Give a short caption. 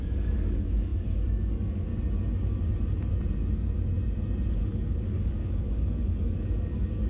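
Boeing 737-800 cabin noise: a steady low engine rumble with a humming tone at low power.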